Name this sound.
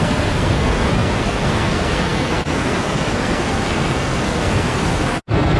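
waterfall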